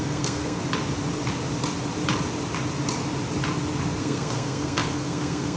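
Solo tennis rally against a ship's steel wall: the sharp pops of the racket striking the ball, the ball hitting the wall and bouncing on the deck, about two a second at irregular spacing. Underneath runs a steady, low droning hum of machinery.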